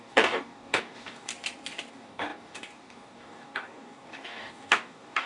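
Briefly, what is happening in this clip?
Handling noise on a desk: audio cable plugs, small metal adapters and a tablet being picked up, moved and set down.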